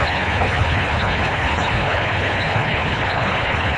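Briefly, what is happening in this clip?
Steady outdoor background hiss with a few faint, short high chirps scattered through it; no motor sound stands out.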